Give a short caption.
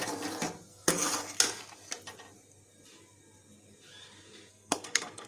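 Metal spatula scraping and knocking against a steel pan while stirring thick rava kesari.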